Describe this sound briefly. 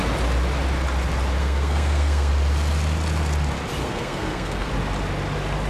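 DAF XF diesel trucks pulling tipper trailers driving past close by, engines running with tyre noise, in several short segments that start and stop abruptly.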